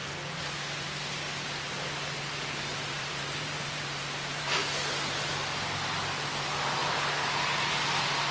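Two rubber balloons joined by a tube: a short click about halfway through as the tube is opened, then a soft rustling hiss for a few seconds as air passes from the smaller balloon into the larger one. A faint steady hum and hiss lie underneath.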